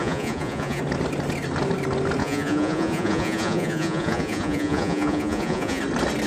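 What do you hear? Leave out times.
John Deere 4630's turbocharged six-cylinder diesel running just after a cold start, not plugged in to a block heater. It gives a steady clatter over a hum whose pitch shifts up and down a few times.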